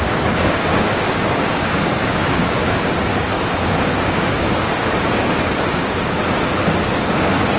Soundscapes > Indoors
Raining-softly-on-roof-from-inside
This was recorded in my last floor appartment, and it was raining a little on the roof juste above my head. Soft ambiance for the background.
appartment, weather, inside, cozy, ambiance, rain